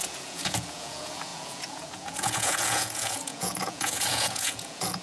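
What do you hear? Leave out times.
Small pieces of metal slag and dross clinking and clattering as they are handled, many sharp knocks in irregular succession, with several longer stretches of rasping scraping.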